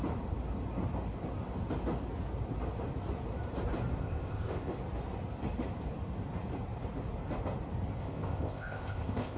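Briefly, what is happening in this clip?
Alpico Kōtsū Kamikōchi Line electric train running between stations.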